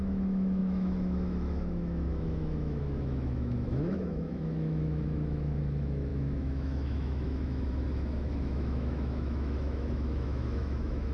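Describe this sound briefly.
Lamborghini Gallardo's V10 heard from inside the cabin, its note falling as the car slows.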